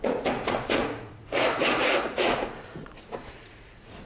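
Handling sounds from a woodturning sharpening jig being loosened and the gouge in it moved about: several sharp knocks and clicks, then a stretch of scraping and rubbing against the wooden board under the jig, dying down near the end.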